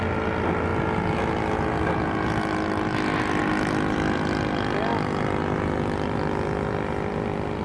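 Motor and propeller of a radio-controlled Fokker DR VIII model airplane running steadily in flight overhead. The sound is a little louder and brighter between about two and a half and four and a half seconds in.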